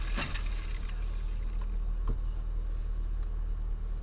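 Steady low hum inside a stopped car's cabin, picked up by a dashcam microphone, with a couple of faint knocks and a short run of sharp clicks near the end.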